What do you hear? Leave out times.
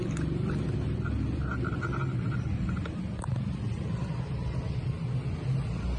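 Steady, loud low rumble, with a few faint clicks.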